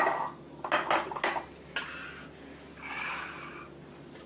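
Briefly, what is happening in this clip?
Small bowls and a glass jug being moved, slid and set down on a granite worktop: scattered clinks and knocks with a few scraping swishes.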